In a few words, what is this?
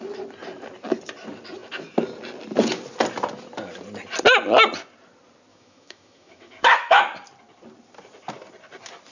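dog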